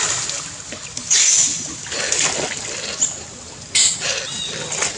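Macaques splashing into and through pond water: one loud splash about one and a half seconds in, a sharper splash near four seconds, and smaller splashes between.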